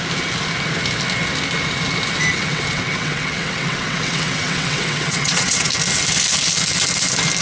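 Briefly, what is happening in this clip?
Onions frying in a pan.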